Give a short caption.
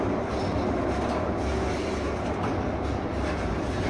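Brussels premetro tram running through an underground tunnel: a steady rumble of wheels on rail.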